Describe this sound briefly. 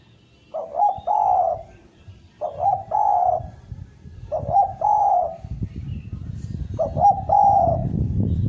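Spotted dove (derkuku) cooing.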